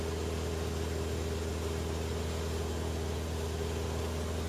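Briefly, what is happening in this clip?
Small plane's engine and propeller droning steadily in cruise, heard inside the cabin: a constant low hum with a steady stack of engine tones and no change in pitch.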